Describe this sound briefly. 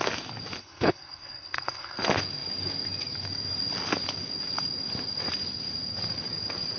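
Irregular scrapes and knocks of a makeshift wooden stick digging into and loosening soil, scattered unevenly.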